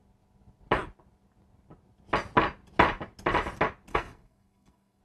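A blade scraping the skin off an unripe green papaya in short peeling strokes: one stroke about half a second in, then a quick run of seven or eight.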